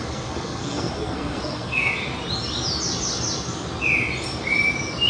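A bird chirping a series of short calls, starting about one and a half seconds in, over a steady faint background hiss.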